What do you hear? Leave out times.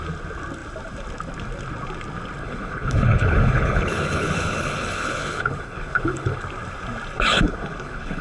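Underwater sound on a scuba dive, heard through a camera housing.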